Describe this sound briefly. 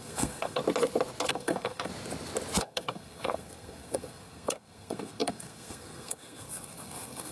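Screwdriver tip clicking and scraping against the plastic locking clips of the purge valve's wiring connector as they are pushed in to release the lock.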